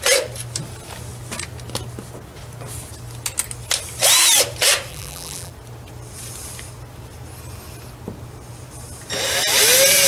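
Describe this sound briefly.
Cordless drill with a Phillips bit driving screws up through the net's edge into a plastic golf cart roof.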